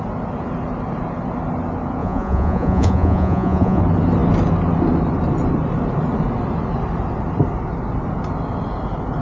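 Car engine and road noise heard from inside the cabin while driving slowly. The engine's low hum grows louder about two and a half seconds in as it picks up speed, then eases off, with a brief knock near the end.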